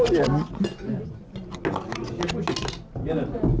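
A fork clinking against a plate, several sharp clinks in the middle, with people talking at the start and near the end.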